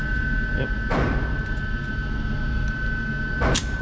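Gunshots ring out in an indoor shooting range: one smeared, reverberant report about a second in and a sharper, louder one near the end, over a steady hum. A short click comes right at the start.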